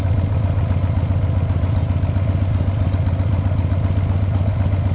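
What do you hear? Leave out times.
Cruiser motorcycle engine running steadily at idle and low walking-pace speed, heard from the rider's seat, with a fast, even low pulse and no revving.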